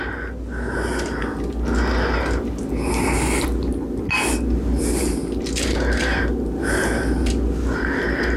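Barbecue sauce being slathered onto a rack of baby back ribs: repeated short, wet swishing strokes, about one or two a second, with a sharp click about four seconds in.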